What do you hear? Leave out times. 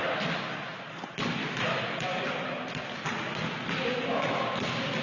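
A basketball bouncing on a hardwood gym floor during a pickup game, with repeated sharp knocks from dribbling and play, while players call and shout to each other in the echoing gym.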